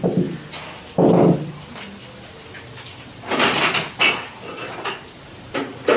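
A few scattered knocks and a short scraping rustle, the loudest a single thump about a second in.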